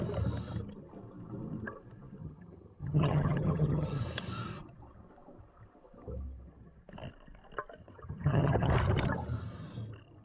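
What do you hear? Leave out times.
Scuba diver breathing through a regulator underwater.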